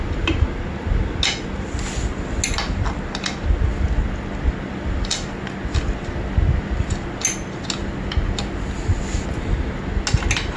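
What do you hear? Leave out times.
Irregular light metallic clicks and ticks from hands working a dirt bike's drive chain and rear-axle chain adjuster while the chain slack is being set, over a low rumble from handling.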